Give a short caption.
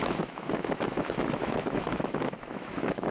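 Strong gusting wind buffeting the microphone, with a dense crackle of wind-driven snow.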